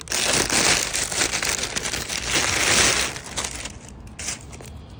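Thin plastic packaging crinkling and rustling as it is pulled open and off a mini handbag, loudest about three seconds in and dying away about four seconds in.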